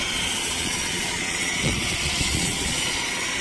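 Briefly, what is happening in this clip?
Steel hedge-shear blade held against a spinning grinding wheel, throwing sparks: a steady, loud, hissing grind as the cutting edge is sharpened.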